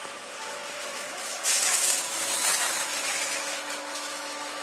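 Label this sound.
skis on snow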